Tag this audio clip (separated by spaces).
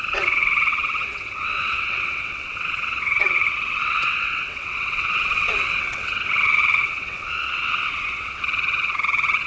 wetland wisconsin amphibians toads lake frogs swamp pond